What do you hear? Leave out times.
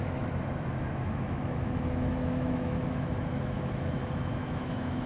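Kobelco SK350LC-10 crawler excavator running steadily, its diesel engine and hydraulics humming with tones that swell as the boom, arm and bucket are worked.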